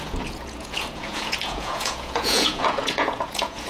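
People chewing and eating momos, with light clicks and scrapes of plates and sauce bowls as the dumplings are dipped, and a dull thump near the end.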